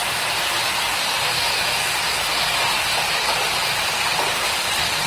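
Chicken pieces deep-frying in hot oil, with a steady sizzle.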